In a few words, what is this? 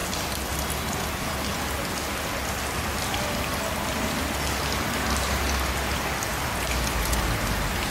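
ambient noise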